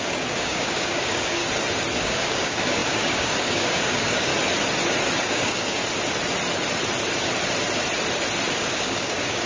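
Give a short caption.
Heavy rain pouring steadily: a dense, even hiss.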